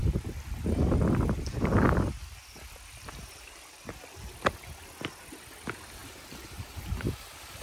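Low rumbling noise on a phone microphone in two swells over the first two seconds or so. Then it turns quiet, with a few sharp clicks of footsteps on bare rock.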